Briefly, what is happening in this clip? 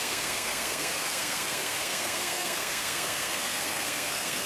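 Waterfall: white water pouring over rock ledges, a steady rushing hiss.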